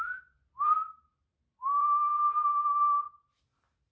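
A man whistling through pursed lips: two short rising notes, then one long steady held note.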